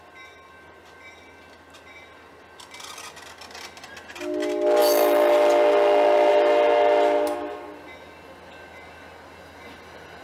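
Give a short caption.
Passenger train horn sounding three blasts, long, short, long, with the chord of several steady tones clearly heard. Between the blasts the passing cars roll by with faint, regular clicking from the wheels.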